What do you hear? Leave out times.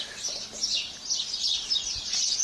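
Small birds chirping over and over in quick, high-pitched calls.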